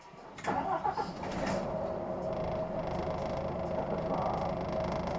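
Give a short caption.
Hino Blue Ribbon II city bus heard from inside.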